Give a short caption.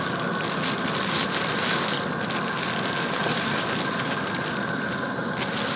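Propane outdoor cooker burner running steadily under a pot of boiling water, with plastic-bag crinkling as head-on shrimp are emptied into the pot.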